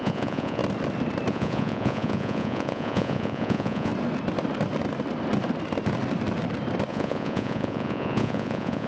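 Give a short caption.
Mascletà: a dense, unbroken barrage of firecrackers bursting from the strings hung across the ground.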